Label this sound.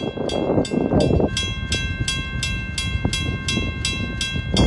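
drawbridge bell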